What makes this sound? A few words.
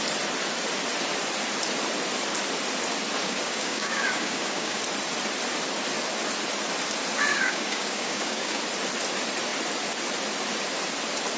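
rain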